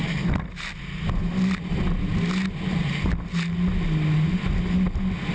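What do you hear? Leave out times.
Sea-Doo 255 personal watercraft running at speed over choppy water, its supercharged Rotax three-cylinder engine rising and falling in pitch with the throttle. The hull slaps through the waves and wind buffets the microphone.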